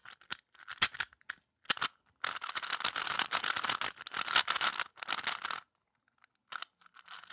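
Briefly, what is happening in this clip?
Plastic Rubik's cube being turned fast.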